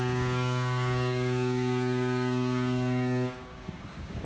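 Ship's horn sounding one long, deep, steady blast that cuts off after about three and a half seconds.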